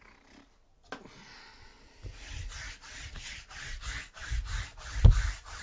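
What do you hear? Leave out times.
Sticky lint roller rolled across a cloth-covered tabletop.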